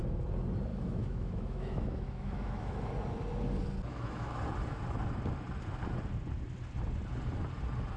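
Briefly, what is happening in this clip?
A fishing boat's engine running steadily, a low hum under a constant rush of noise.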